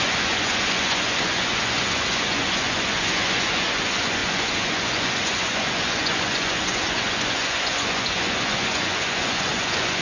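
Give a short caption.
Steady heavy rainfall, a continuous even hiss of falling rain.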